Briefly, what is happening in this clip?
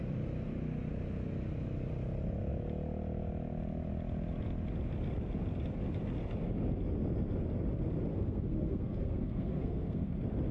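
Motor scooter engines pulling away from a stop in traffic, their pitch rising.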